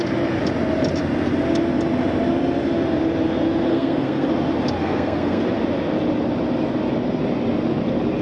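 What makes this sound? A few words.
scraper engine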